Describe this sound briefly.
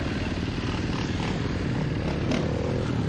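Dirt bike engine running while riding, its pitch rising and falling with the throttle.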